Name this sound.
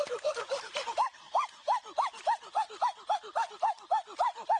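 animal call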